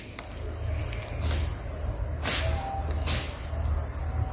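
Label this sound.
insects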